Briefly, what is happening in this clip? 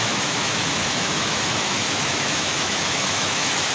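Fountain water jet splashing steadily into a pool: a dense, even rushing of falling water.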